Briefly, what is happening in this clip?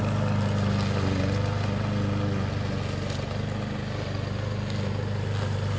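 Walk-behind petrol lawn mower engine running steadily while cutting grass.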